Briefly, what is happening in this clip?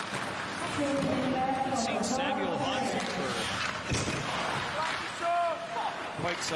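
Ice hockey arena game sound: skates and sticks on the ice with scattered sharp puck and stick clacks, under indistinct voices and crowd murmur.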